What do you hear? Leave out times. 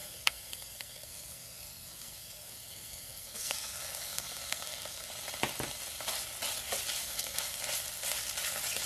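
Grated onion hitting hot vegetable oil in a pot.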